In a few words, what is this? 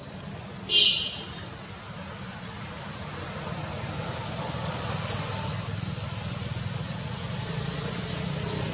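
traffic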